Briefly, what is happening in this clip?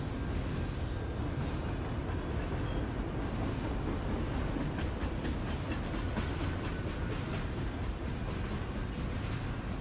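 Autorack cars of a Norfolk Southern freight train rolling past close by: a steady noise of steel wheels on rail.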